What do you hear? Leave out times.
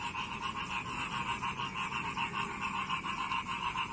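Chorus of many frogs calling at once, a dense, steady, unbroken din with no pauses.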